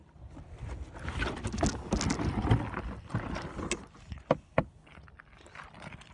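Footsteps crossing grass and gravel, with rustling and rumbling handling noise from a phone carried while walking. Two sharp clicks come about four and a half seconds in, and it goes quieter after.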